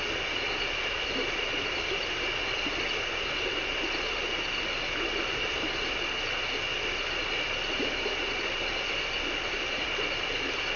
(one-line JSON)
{"title": "Pedernales River, TX, USA - Pedernales Riverbed", "date": "2015-10-03 21:45:00", "description": "Recorded with a Marantz PMD661 and a pair of DPA 4060s", "latitude": "30.30", "longitude": "-98.24", "altitude": "247", "timezone": "America/Chicago"}